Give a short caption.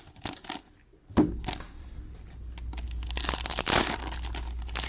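Foil wrappers of Panini Donruss Optic football card packs being torn open and crumpled by hand, in repeated bursts of crinkling and tearing.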